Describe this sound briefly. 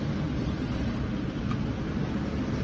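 A steady machine drone with a low, even hum, like a motor or burner blower running in a large kitchen.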